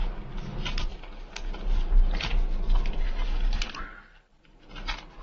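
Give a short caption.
Trading cards handled by hand: soft clicks and rustles as the cards are shuffled, flipped and tapped against each other and into piles.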